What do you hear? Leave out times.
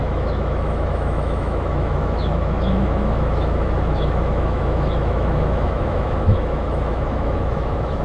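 Car rolling slowly along a gravel dirt track, heard from a camera on its bonnet: a steady low rumble of engine and tyres on stones.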